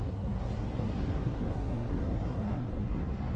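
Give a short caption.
City bus pulling away from a stop and driving on.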